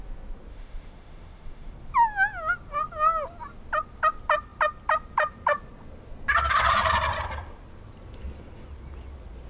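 A run of turkey yelps, then a quick series of short sharp clucks at about four a second, followed by a Rio Grande wild turkey gobbler gobbling once, the loudest sound.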